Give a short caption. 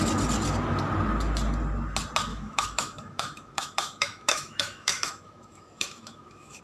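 Steel spoon beating raw eggs with chopped onion and green chilli in a stainless steel bowl.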